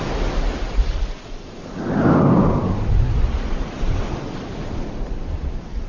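Sea surf: a steady hiss of waves, with one wave swelling and washing away about two seconds in.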